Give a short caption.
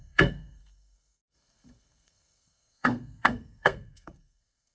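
Hard blows on wood.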